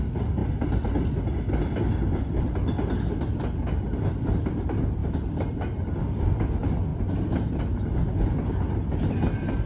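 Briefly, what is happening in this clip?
Double-stack container train's cars rolling steadily past: steel wheels running on the rails with a continuous low rumble and scattered clicks.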